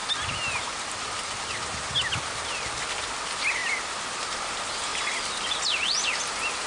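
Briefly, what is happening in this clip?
Steady rain falling on leaves and branches, with short, sharp bird chirps scattered through it.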